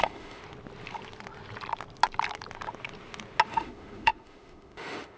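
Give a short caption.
A metal spoon clinking and scraping in a metal mess tin of stew while scooping up broth.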